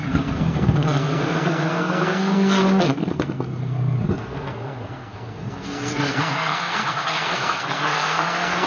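Rally car engines at full throttle as cars go by one after another. The engine note climbs and breaks sharply at each gear change, with a rush of road and tyre noise as a car passes close.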